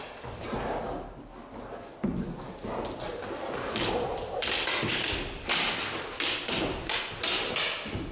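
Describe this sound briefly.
Two dogs, a Vizsla and a spotted pointer, play-fighting.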